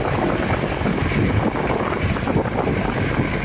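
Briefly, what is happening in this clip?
Jeep driving over a rough, bumpy dirt forest track: the engine runs steadily while the vehicle jolts and rattles over the ruts, with wind noise on the microphone.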